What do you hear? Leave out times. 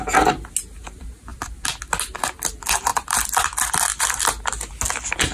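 Yu-Gi-Oh! booster packs being torn open and their foil wrappers crinkled and rubbed, in a run of short tearing and rustling bursts with sharp clicks between pauses.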